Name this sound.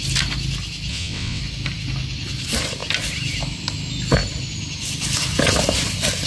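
wooden stakes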